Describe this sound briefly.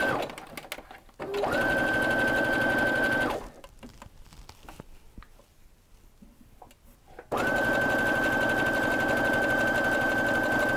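Baby Lock Brilliant computerized sewing machine stitching a zigzag stitch in three runs.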